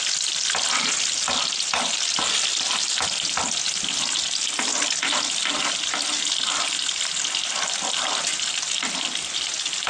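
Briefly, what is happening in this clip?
Eggs and sausage slices sizzling in a frying pan on a wood stove, with a metal spoon repeatedly scraping and clicking against the pan.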